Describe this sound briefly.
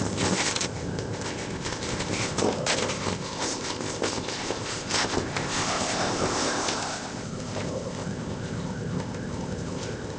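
Large cardboard box being opened and pulled off: flaps and sides rustling, scraping and knocking in sharp taps.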